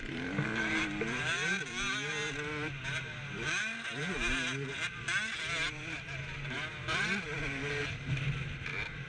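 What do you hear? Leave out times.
Motocross bike engine running under the rider, revving up and dropping back again and again through the laps.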